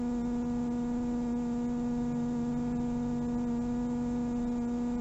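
Steady electrical hum from electric toy trains running on their AC-powered O-gauge layout, with faint clicking of the wheels over the track.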